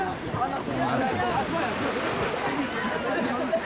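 People talking and calling out, over water sloshing around an inflatable boat.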